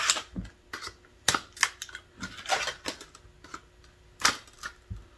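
Titan 7.5-inch multi-purpose shears with 420J2 stainless steel blades being worked, an irregular run of about a dozen sharp snips and clicks as the blades close and cut.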